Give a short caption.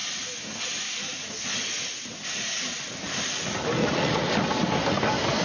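LMS Jubilee steam locomotive No. 45690 moving off with its cylinder drain cocks open: a loud, steady hiss of steam.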